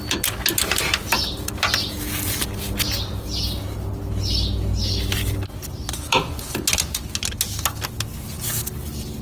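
Hand ratchet wrench clicking in quick bursts as the bolts of a replacement brake vacuum pump are tightened, with a few short squeaks in between. A single sharp, louder click comes about six seconds in, followed by a few more clicks.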